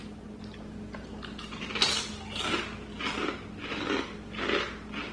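Thick-cut crinkle kettle potato chips being chewed, a crunch about twice a second starting about one and a half seconds in.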